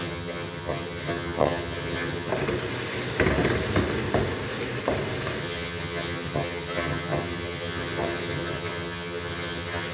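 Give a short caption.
Chopped onions sizzling in oil in a nonstick frying pan as they are browned, while a slotted spatula stirs and scrapes them, tapping irregularly against the pan.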